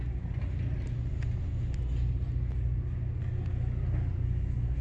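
Steady low rumble of store background noise, with a few faint clicks about a half to one and a half seconds in.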